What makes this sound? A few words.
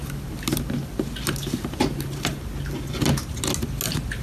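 device handling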